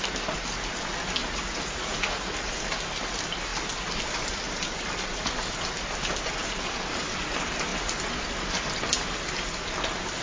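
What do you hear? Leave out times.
Steady rain falling at night, a constant hiss of rain with many small drops pattering and ticking on nearby surfaces.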